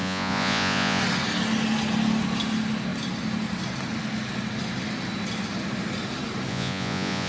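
John Deere three-cylinder tractor diesel engine idling steadily.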